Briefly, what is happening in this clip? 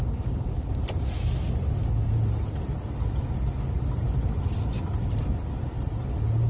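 Car driving on an unplowed snow-covered road, heard from inside the cabin: a steady low rumble of engine and tyres, with a low hum that comes and goes and scattered brief knocks and bumps.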